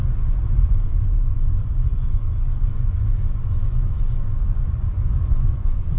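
Steady low rumble of a Suzuki car's engine and tyres heard from inside the cabin while driving along the road.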